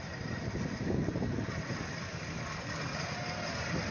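Small vintage car's engine running slowly and steadily as the car rolls past at parade pace.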